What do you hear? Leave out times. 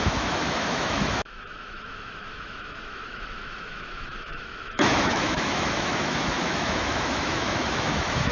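Whitewater rapids rushing, heard through a string of cut-together clips.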